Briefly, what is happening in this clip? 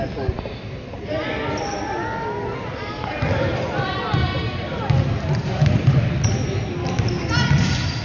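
A basketball being dribbled on a hardwood gym floor, the bounces mixed with spectators' and players' voices echoing around the gymnasium.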